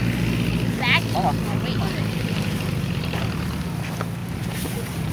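A steady low engine drone runs throughout, with brief faint voices about one to one and a half seconds in.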